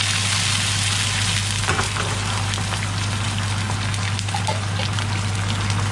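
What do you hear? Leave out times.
Vegetable pasta sauce sizzling in a frying pan on fried chopped garlic.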